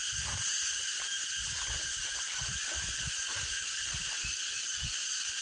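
Steady, many-pitched buzzing of a forest insect chorus, with irregular low thuds underneath.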